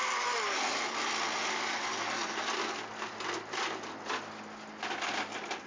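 Electric scooter motor whirring as a homemade wagon scooter pulls away, loudest at first and easing off. Many short clicks and knocks run through it, from the wagon and scooter rattling over concrete.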